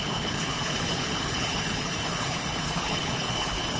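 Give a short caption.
Blue Angels F/A-18 Hornet jet engines idling on the ramp.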